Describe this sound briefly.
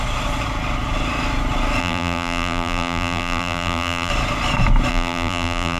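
Motorcycle engine running while riding, with steady road and wind noise and the engine note shifting now and then. A handful of sharp knocks cut through.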